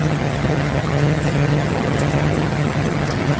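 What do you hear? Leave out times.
Heavy rain pouring steadily, with rolling thunder rumbling low several times.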